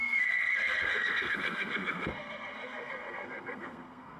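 A horse neighs once: a loud, high call that starts on a steady pitch, breaks into a quavering whinny and trails off over about three seconds.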